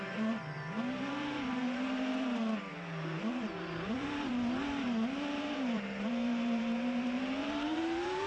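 FPV racing drone's brushless motors (Emax Eco on three-blade 5-inch props) whining. The pitch swoops up and down several times in quick succession as the throttle is worked, holds steady for a moment, then climbs steadily near the end.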